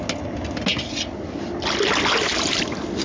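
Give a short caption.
Gill net being hauled aboard a small boat by hand: sharp clicks and knocks of net, floats and fish against the hull.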